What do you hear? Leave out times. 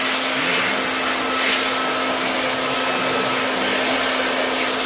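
Electric air blower running steadily as it blows dust out of a laptop.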